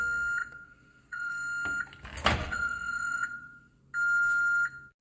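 Hamilton Beach microwave oven finishing its cycle: the running hum cuts off and the end-of-cycle beeper sounds four long beeps at one steady pitch, about a second and a half apart. Between the second and third beeps comes a short clunk of the door being opened.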